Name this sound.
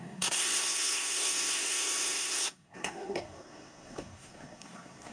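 hammer drill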